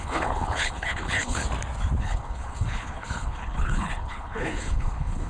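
A Jug and a Chug, two small pug-cross dogs, playing tug-of-war over a rubber ring toy, making dog noises as they tussle.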